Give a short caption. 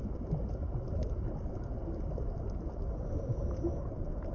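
Underwater ambience: a steady low rumbling wash of water, with faint scattered clicks.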